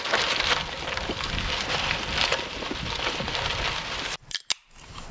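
Gravel bike tyres crunching and crackling over a loose dirt-and-gravel road, with wind buffeting the microphone. The sound drops out briefly a little under four and a half seconds in, then resumes.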